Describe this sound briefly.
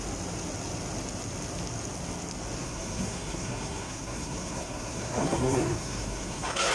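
Steady hiss of restaurant room noise.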